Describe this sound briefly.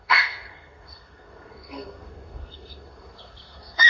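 A dog barking repeatedly.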